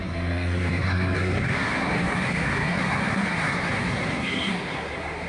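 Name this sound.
motor vehicle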